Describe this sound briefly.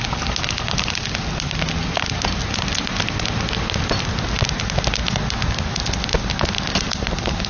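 Crackling fire.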